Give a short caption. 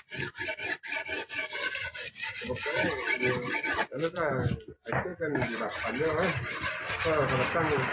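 A long knife blade scraping the scales off a parrotfish on a wooden chopping block, in repeated rasping strokes.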